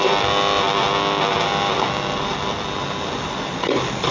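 Shortwave band of a National RX-5135 radio-cassette recorder between stations: hiss and hum of static, with steady whistling tones that fade away over the first couple of seconds. A few short crackles come near the end.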